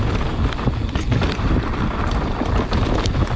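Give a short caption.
Mountain bike riding down a dirt trail: wind buffeting the microphone over the rolling tyres, with frequent knocks and rattles from the bike over bumps.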